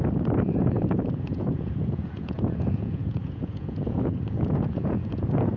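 Wind buffeting a phone's microphone: a loud, gusting low rumble.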